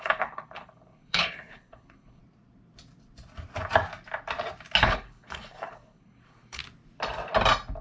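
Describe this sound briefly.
Knife chopping broccoli florets on a wooden cutting board, with pieces dropped into a large pot: irregular sharp knocks and clacks, some ringing briefly.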